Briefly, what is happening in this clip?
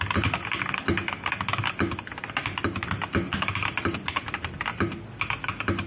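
Typing on a modded Royal Kludge RK84 mechanical keyboard: lubed and filmed Durock EV-01 tactile switches, PBT keycaps, lubed plate-mounted stabilizers and a foam-and-tape mod. Fast, continuous keystrokes with a couple of brief pauses.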